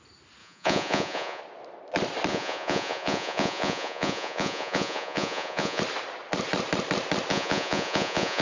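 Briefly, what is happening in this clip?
Rapid fire from a .223 AR-style rifle emptying a 30-round magazine: a single shot.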